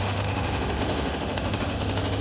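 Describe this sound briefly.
Two farm tractors' diesel engines running hard under load in a tug-of-war pull, a steady, loud, deep drone.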